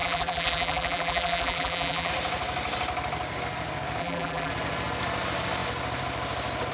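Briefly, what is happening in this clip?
Engine-driven homemade circular sawmill running steadily, engine drone under the hum of the spinning blade.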